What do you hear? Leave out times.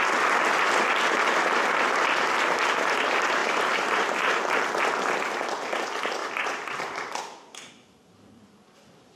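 Audience applauding.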